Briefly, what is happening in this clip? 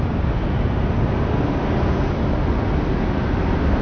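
Steady road-traffic rumble.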